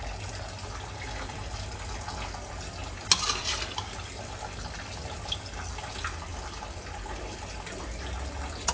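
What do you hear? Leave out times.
Metal spatula knocking and scraping against a frying pan as luffa gourd is stir-fried.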